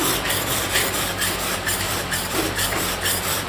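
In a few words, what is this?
scratching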